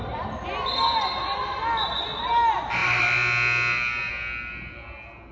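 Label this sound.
buzzer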